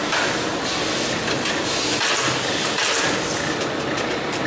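Graphotype embossing machine stamping characters into a metal address plate: a few sharp metallic clanks at irregular intervals.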